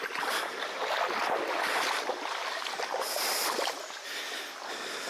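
Footsteps in soaked trail runners splashing through the shallow edge of a creek ford and crunching onto gravel, about two steps a second.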